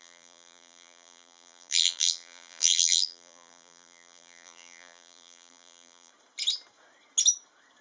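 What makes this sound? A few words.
lovebird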